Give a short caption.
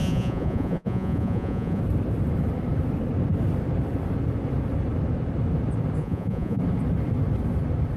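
Steady low rumble of a car driving on a slushy, snow-covered road, heard from inside the cabin.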